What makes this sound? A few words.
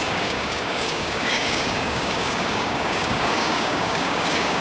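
wind and traffic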